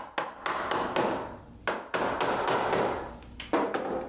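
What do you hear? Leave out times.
Wooden rib and Bessey bar clamps being handled as the rib is clamped into its glued joint: a run of sharp wood-and-metal knocks and clicks, broken by several longer rasping stretches as the clamp is slid and screwed tight.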